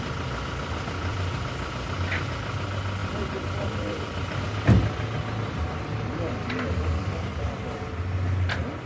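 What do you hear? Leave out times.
A car engine idling steadily.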